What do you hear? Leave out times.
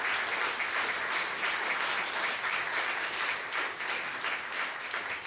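Audience applauding.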